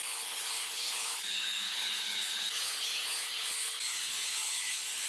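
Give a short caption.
Handheld angle grinder grinding the steel head of an axe forged from a pick axe, putting an edge on it and evening up the tines.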